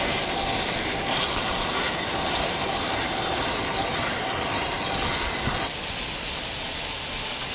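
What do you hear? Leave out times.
Pulley wheels of a zipline bike rolling along a steel cable: a steady rolling, rushing noise with a faint steady whine.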